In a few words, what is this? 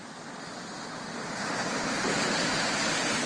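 ocean waves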